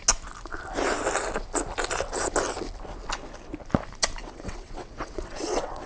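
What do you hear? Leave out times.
Close-miked eating sounds: chewing and smacking of rice and cooked greens eaten with the fingers, with many small clicks and occasional crunches, and fingers squelching through rice in a steel plate.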